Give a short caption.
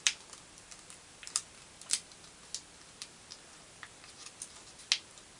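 A sheet of paper being folded and creased by hand into a pop-up stair shape: scattered, irregular crisp snaps and crackles as the folds are pressed in, over a faint steady hiss.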